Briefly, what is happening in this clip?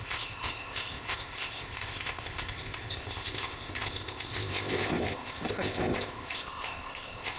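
Horse-drawn cart passing.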